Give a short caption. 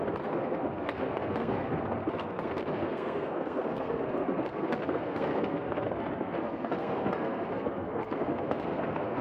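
Many New Year's Eve fireworks rockets and firecrackers going off at once, countless bangs and crackles merging into a steady, unbroken din.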